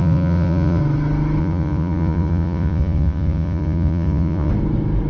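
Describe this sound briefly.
Toyota Mark II race car's engine heard from inside the cabin.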